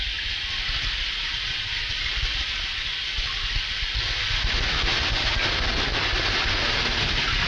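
Shower spray hissing steadily. About four and a half seconds in it grows louder and fuller, with a low rumble of falling water added.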